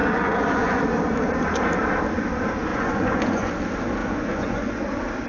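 A jet airliner passing low overhead, its engines loud and steady, slowly fading away.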